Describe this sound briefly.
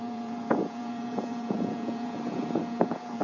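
Steady droning hum, with scattered clicks and taps of tools handled on a wooden block and a steel knife blank.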